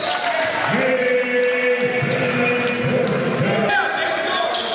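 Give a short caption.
Live gym sound of a basketball game: the ball bouncing on the hardwood, sneakers squeaking and spectators' voices echoing in the hall.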